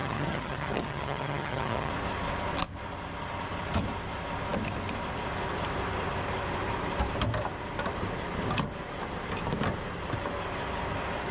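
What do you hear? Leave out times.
Diesel engine of a 2000 Freightliner FLD semi-truck running steadily at low speed while backing a trailer, with scattered sharp clicks and knocks over it.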